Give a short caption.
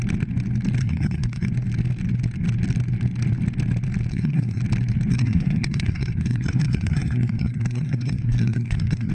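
Mountain bike ridden over a bumpy dirt and grass track, heard through an action camera: a steady low rush of wind on the microphone and tyre rumble, with scattered sharp knocks and rattles from the bike and camera mount going over bumps.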